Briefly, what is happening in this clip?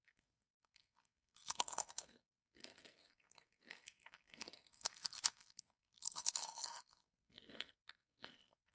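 Close-miked crunching of crunchy snacks being chewed, in short irregular bursts with quiet pauses between them.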